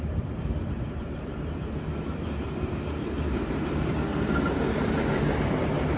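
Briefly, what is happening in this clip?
V/Line VLocity diesel multiple unit drawing in alongside the platform.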